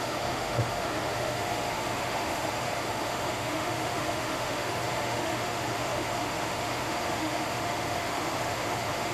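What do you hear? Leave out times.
A blower motor running steadily: an unbroken whir of air noise with a constant hum, never changing in level.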